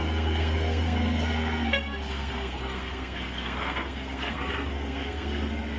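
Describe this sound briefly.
Heavy FAW JH6 truck's diesel engine working through a steep hairpin bend.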